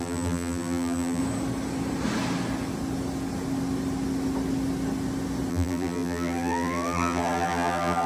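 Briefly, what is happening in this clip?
Nomura HBA-110T-R2 CNC horizontal boring mill running with a steady hum.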